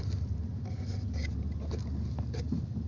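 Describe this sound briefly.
Steady low rumble with a scattering of faint clicks and rustles as hamsters move about on wood-shaving bedding.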